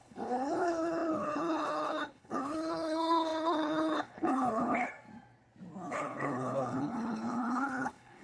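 An animal's long, drawn-out cries, four in a row with short breaks between them.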